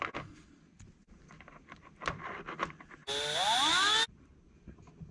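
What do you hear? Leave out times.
Light clicks and scrapes of small plastic RC truck suspension parts being handled and popped apart.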